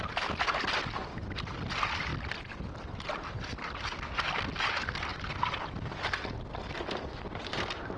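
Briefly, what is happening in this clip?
Perforated stainless-steel sand scoop swished and shaken in shallow water to wash wet sand out through its holes, with irregular sloshing and splashing. Wind buffets the microphone underneath.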